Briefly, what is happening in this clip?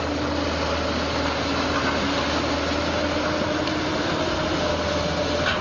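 Excavator diesel engine running steadily with a low rumble, its pitch rising and dipping slightly as the load changes.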